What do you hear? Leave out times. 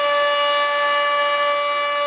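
A fire siren wailing.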